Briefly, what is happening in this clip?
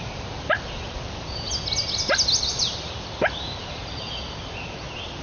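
Spring woods with birds calling.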